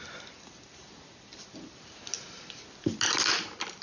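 Paintbrushes set down on a plastic watercolour palette: a short clatter of clicks about three seconds in, after a few faint ticks.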